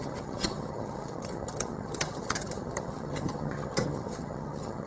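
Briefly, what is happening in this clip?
New gilt-edged tarot cards being handled and laid down on a cloth-covered table: scattered soft clicks and slides of card stock.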